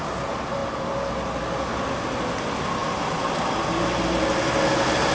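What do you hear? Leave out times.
Street traffic.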